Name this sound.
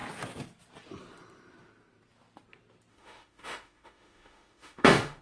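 packaging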